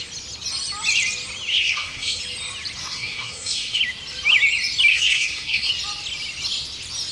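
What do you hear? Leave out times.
Spring dawn chorus: many songbirds chirping and singing over one another, dense and unbroken.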